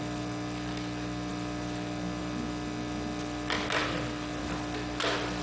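Steady electrical mains hum, a low buzz held at a few fixed pitches, with a few faint sharp clicks about three and a half and five seconds in.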